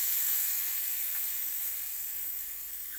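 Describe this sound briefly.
Chicken pieces frying in a pot, sizzling as sauce is squeezed in from a bottle.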